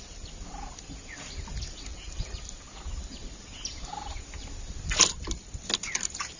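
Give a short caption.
Outdoor ambience: wind rumbling on the microphone.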